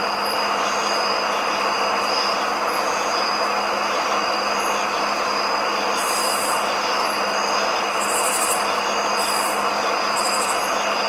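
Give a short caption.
Chorus of night-singing insects: a steady high-pitched trill over a dense continuous hum of calling insects.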